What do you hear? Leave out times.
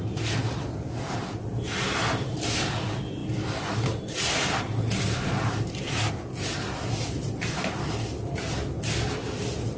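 Hands mixing and rubbing flour, semolina, sugar and ghee together in a plastic bowl.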